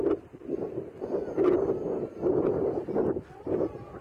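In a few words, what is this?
wind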